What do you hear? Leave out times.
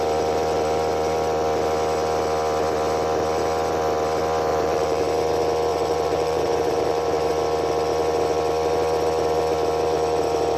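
A steady droning hum built of several unchanging tones.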